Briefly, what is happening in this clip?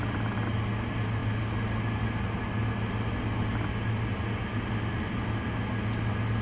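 Steady cockpit noise of an aircraft in flight: the engines and airflow make a constant low hum that does not change.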